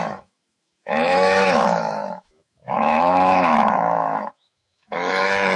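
Zebu bull bellowing: a string of long, drawn-out moos with short pauses between them, each rising and then falling in pitch.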